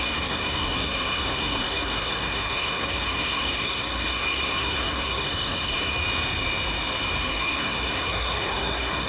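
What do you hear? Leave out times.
Antonov An-124-100's four Progress D-18T turbofan engines running at taxi power: a steady high turbine whine of several tones over a constant rushing roar.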